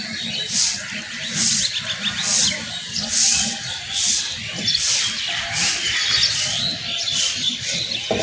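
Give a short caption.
Small birds chirping continuously.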